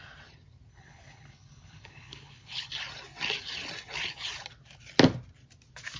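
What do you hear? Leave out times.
Tip of a liquid-glue bottle scraping and dabbing across the back of an embossed cardstock panel, with soft paper rustles.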